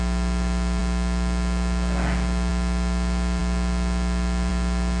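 Steady electrical mains hum, a low buzz with a long ladder of overtones, running at an even level. A faint brief noise comes about two seconds in.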